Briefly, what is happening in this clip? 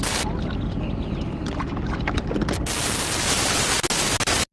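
Loud static hiss on the audio track that cuts in and out abruptly.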